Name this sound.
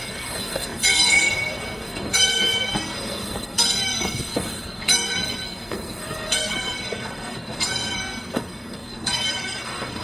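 crossing bell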